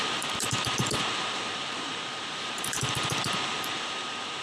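Keystrokes on a computer keyboard in two short bursts of typing, a few clicks each, over a steady faint hiss.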